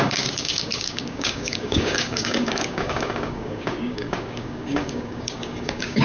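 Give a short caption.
Rustling and light knocks of sealed cardboard boxes being handled.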